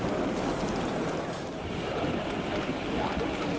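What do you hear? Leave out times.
Model trains running along a layout over the steady babble of a crowded exhibition hall.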